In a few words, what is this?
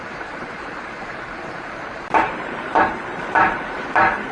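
wood chopping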